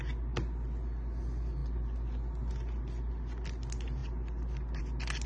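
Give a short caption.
Trading cards being handled and shuffled, faint rustling and light plastic clicks over a steady low hum.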